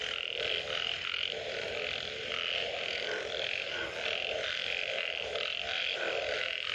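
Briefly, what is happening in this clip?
Dense chorus of many frogs calling after rain. A lower band of calls runs continuously.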